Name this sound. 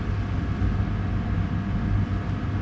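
hum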